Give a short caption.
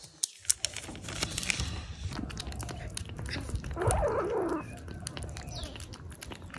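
A one-month-old kitten eating wet cat food from a plastic bowl: faint, quick wet chewing and smacking clicks.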